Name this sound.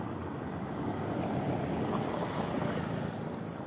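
motorcycle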